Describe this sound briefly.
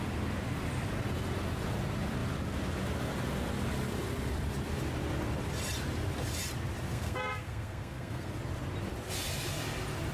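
Steady street traffic rumble of passing motor vehicles.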